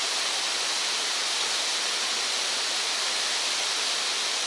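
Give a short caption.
Steady rushing of a waterfall cascading down stepped rock ledges into a pool.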